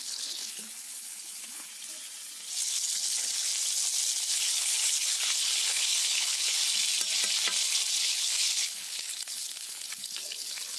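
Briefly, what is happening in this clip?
Katla fish steaks sizzling in hot oil in a blackened pan.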